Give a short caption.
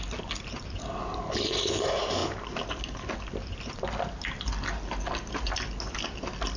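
Close-miked eating sounds of noodle soup: wet slurping of kalguksu noodles and broth, with chewing between. Several short, louder slurps stand out.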